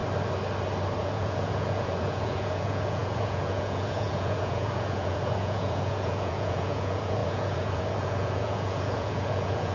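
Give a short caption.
Steady low background hum that does not change.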